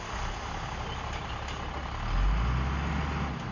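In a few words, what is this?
diesel truck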